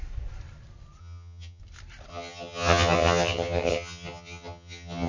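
Toy cars and trucks clattering and clinking against each other as a handful is dropped onto a pile on wet concrete. There are a few light clicks first, then a burst of clatter lasting about a second and a half in the middle, over a low steady rumble.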